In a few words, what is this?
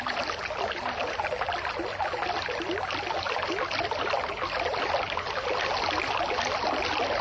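stream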